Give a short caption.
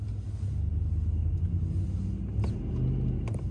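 Car driving slowly, heard from inside the cabin: a steady low engine and road rumble.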